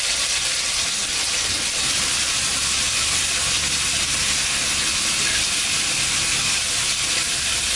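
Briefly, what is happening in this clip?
Food sizzling steadily in a hot pan.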